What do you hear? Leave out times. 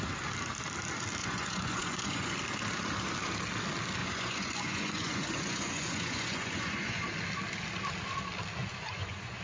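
HO-scale Athearn Dash 9 model locomotives and freight cars rolling past close by: a steady rattling hum of the locomotive motors and wheels on the track.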